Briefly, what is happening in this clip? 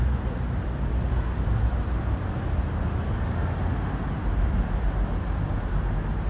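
City street ambience.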